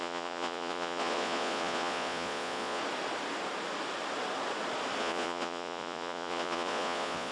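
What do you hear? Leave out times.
Ocean surf.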